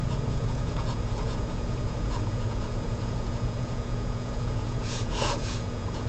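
Ballpoint pen writing on paper: faint, scratchy pen strokes, with a louder stroke group about four and a half seconds in as a word is underlined, over a steady low hum.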